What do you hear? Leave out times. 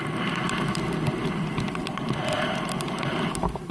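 Snow hissing and crunching under a rider sliding down through deep powder, with scattered clicks and knocks.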